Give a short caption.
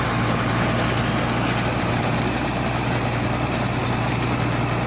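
Mahindra Arjun Novo 605 DI-i's 57 hp diesel engine running steadily under load in creeper gear, driving a PTO rotavator that churns soil and cut branches. A constant low engine hum sits under a dense mechanical clatter, with a few clusters of ticks.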